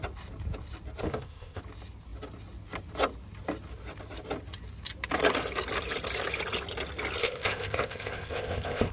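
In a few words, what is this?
oil draining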